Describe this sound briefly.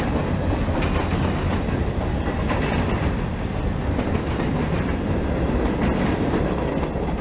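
Freight train cars rolling past close by.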